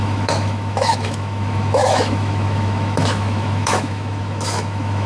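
Metal spoon scraping and clinking against a frying pan as cooked rice is stirred and turned, with a few sharp knocks among the scrapes, over a steady low hum.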